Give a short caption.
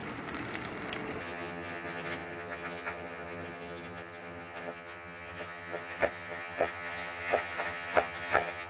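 Sliced onions, curry leaves and garlic frying in oil in a clay pot, with a spoon stirring and clicking against the pot.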